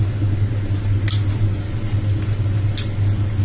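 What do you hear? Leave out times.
A person eating rice and grilled okra with their fingers: chewing and mouth smacks, with scattered sharp clicks as food is picked off a plate. A steady low hum runs underneath.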